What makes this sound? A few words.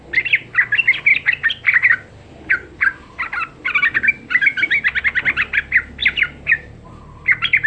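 bulbul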